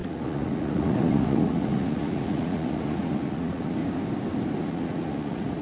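Open-sea waves washing, with wind on the microphone; the wash grows louder about a second in and then holds steady.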